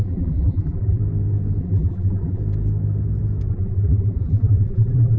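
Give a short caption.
Steady low drone of a car heard inside its cabin.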